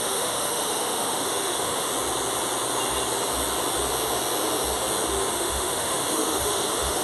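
Cordless electric hair clipper running with a steady hissing buzz as its blade trims close-cropped hair in a fade.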